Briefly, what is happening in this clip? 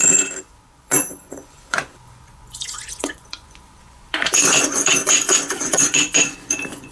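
Metal tools and small metal parts clinking and rattling against each other on a workbench: a few separate clinks.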